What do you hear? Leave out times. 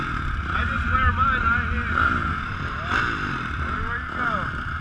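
Several dirt-bike engines running together on a motocross start line, idling with pitch rising and falling now and then as throttles are blipped, with voices talking around them.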